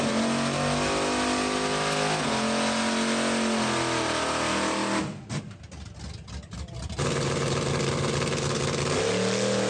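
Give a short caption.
Drag-racing trucks at full throttle. The first, a diesel pickup, comes in suddenly and rises in pitch.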